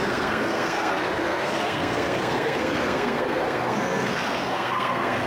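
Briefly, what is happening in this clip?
Electric radio-controlled race trucks running laps on an indoor track: a steady din with many short whines rising and falling as they speed up and slow down, with voices in the hall behind.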